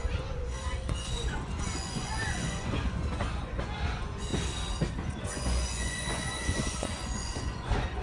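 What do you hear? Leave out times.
Excursion-train passenger coach rolling along the track, heard from inside the car.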